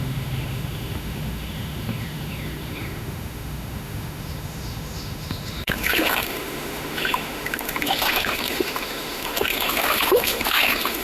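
Pool water in an above-ground pool sloshing and splashing irregularly, starting about five and a half seconds in. Before that there is only a faint steady low hum and a few faint chirps.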